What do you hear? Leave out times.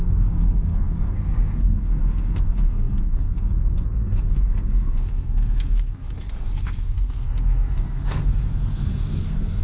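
Interior drive noise of a Mitsubishi ASX II's 1.3-litre four-cylinder petrol engine and tyres at low town speed, a steady low rumble. The engine note rises a few times as the car pulls away and picks up speed.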